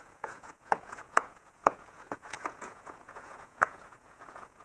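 Rubber weatherstrip being pressed onto the ridge along the top of a BMW's front bumper panel, popping into place with a string of sharp clicks, roughly one every half second, and a last one near four seconds in.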